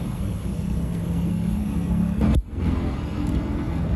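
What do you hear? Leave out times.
Pointed steel pick clicking against the piston-pin circlip of an Isuzu 4HK1 diesel piston as it is worked in the pin boss: a few sharp metallic clicks.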